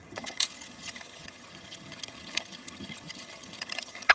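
Scattered soft scratches and light clicks, a few sharper near the end, from a paintbrush being dry-brushed over a miniature's slate base.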